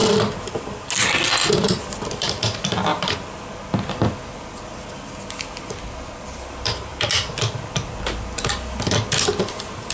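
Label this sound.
Lego bricks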